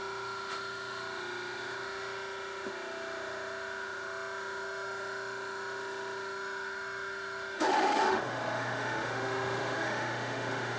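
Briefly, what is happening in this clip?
Rotary phase converter running with a steady electric motor hum.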